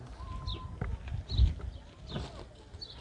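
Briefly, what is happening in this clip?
Birds calling.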